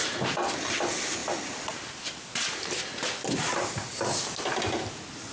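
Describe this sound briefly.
Irregular handling noises.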